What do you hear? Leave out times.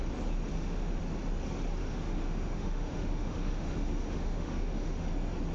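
Steady low rumble and hiss of railway platform ambience, with no distinct events.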